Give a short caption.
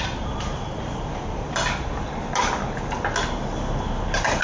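Stainless steel ladle and utensil clinking against metal bowls as pieces of scalded pork are scooped up: a string of sharp, irregularly spaced clinks.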